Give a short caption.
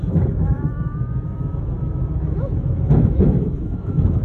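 Small roller coaster car running along its track: a steady rumble and wind noise from the ride.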